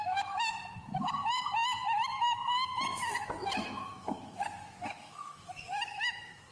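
Many short, high, squeaky animal calls in quick succession, several overlapping, used as the rabbit sounds of a cat-game soundtrack.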